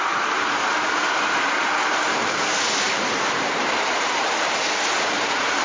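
Kintetsu 30000 series Vista EX limited express train passing through the station at speed without stopping: a loud, steady rush of wheel and running noise.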